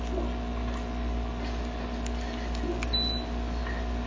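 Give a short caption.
HEPA air purifier's fan running with a steady hum.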